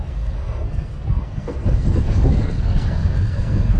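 Wind buffeting the microphone, a heavy low rumble throughout, with faint voices in the background.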